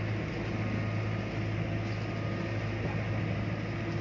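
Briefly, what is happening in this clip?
Outrigger boat's (bangka's) engine running at a steady drone while the boat is under way, over a steady rush of water.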